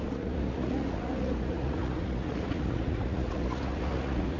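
Steady wind buffeting the microphone over a continuous low rumble.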